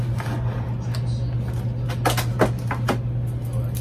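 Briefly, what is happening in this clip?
A doll and its cardboard box and packaging being handled: scattered light clicks and rustles.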